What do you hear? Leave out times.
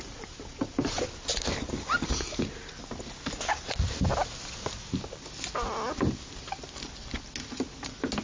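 Two ferrets play-fighting on a wooden floor: paws scrabbling and skittering, with scattered irregular knocks and taps.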